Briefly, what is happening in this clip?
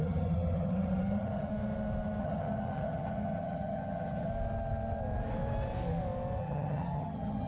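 Five-inch FPV racing quadcopter's brushless motors (Xing-E 2207 1800kv) spinning Nazgul 5043 props, heard from the onboard camera.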